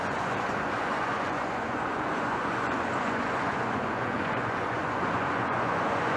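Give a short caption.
Jet airliner engines.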